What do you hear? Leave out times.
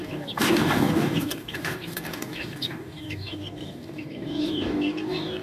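Three-week-old chicks peeping over and over, a stream of short, high, falling chirps.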